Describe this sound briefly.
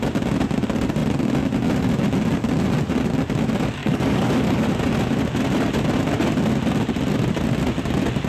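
Kerala temple-festival fireworks (vedikkettu) at full barrage: countless firecrackers and shells exploding in rapid succession, merging into one loud, unbroken din with no pause.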